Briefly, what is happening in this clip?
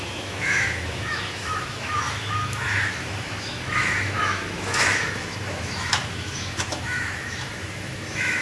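Birds calling again and again in the background, with scattered clicks and knocks of cables and sheet metal being handled inside a computer case, over a steady low hum.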